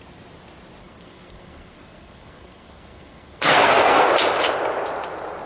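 A single shot from a Benelli Nova pump-action shotgun, about three and a half seconds in, loud and sudden. The report rings out and fades over about two seconds, with a few sharp clicks after it.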